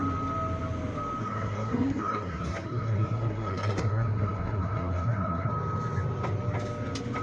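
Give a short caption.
Caterpillar 950M wheel loader's diesel engine running, heard from inside the cab. A high steady beep repeats over it in short, regular dashes for most of the stretch, typical of the loader's reverse alarm. A few sharp clicks come from handling in the cab.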